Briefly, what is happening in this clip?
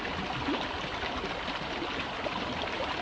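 A small brook flowing: a steady, even rush of water with many small splashes.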